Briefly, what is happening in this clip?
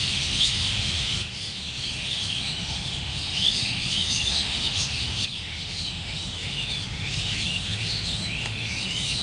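A large flock of birds chirping and calling all at once: a dense, continuous chatter of many overlapping voices, with a low rumble underneath.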